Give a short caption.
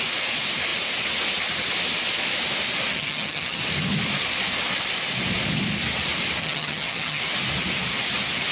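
Heavy downpour: a steady dense hiss of rain on the road and roof, with water pouring off the eaves. A few low rumbles come and go under it.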